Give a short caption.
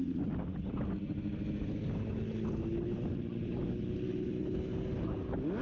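Motorcycle engine revving hard.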